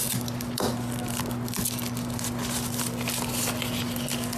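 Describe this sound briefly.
Paper wrapping of a firecracker being torn and peeled off by hand, in short tearing and crinkling bursts with scattered sharp clicks, over a steady low hum.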